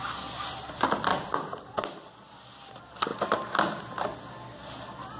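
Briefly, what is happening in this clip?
Plastic CD jewel case and DVD case being handled.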